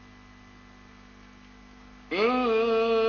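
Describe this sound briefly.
A faint, steady electrical hum with hiss from an old television recording fills a pause in Quran recitation.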